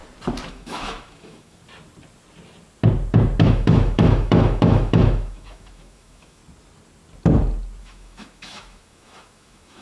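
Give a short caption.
A cordless nail gun firing nails into wooden trim boards.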